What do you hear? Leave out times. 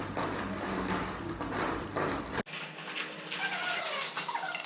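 Plastic mailing bag and bubble wrap crinkling and rustling as they are pulled off a box by hand, with many small crackles.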